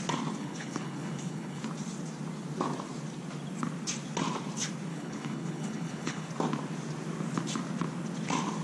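Tennis balls struck by rackets and bouncing on a hard court during a rally: a sharp pop every one to two seconds.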